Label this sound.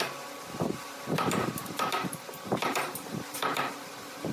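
chisel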